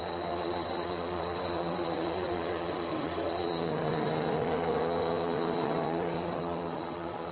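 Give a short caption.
Bissell PowerForce Helix Turbo bagless upright vacuum cleaner running over carpet.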